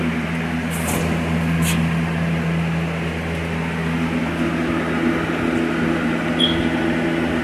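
Steady mechanical hum, like a running fan, with two short sharp clicks about one and two seconds in.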